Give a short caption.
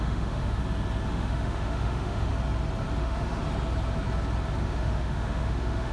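Tour helicopter in flight.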